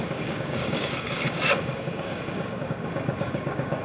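Gas torch burning steadily against an aluminium alloy wheel rim, heating the bent lip before it is straightened. A louder rasping hiss lasts about a second, starting about a second in.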